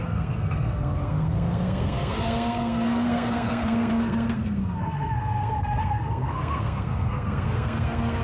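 Polaris Slingshot three-wheeler drifting in circles: its 2.4-litre four-cylinder engine held at high revs, its pitch rising and falling several times as the throttle is worked, over the hiss and skid of the spinning rear tyre. A wavering tyre squeal stands out about halfway through.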